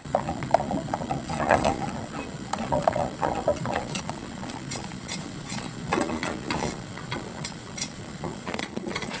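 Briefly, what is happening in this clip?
Wire whisk stirring thick custard cream in a stainless steel saucepan: quick, steady strokes, with the wires ticking and scraping against the pan and the cream slapping wetly.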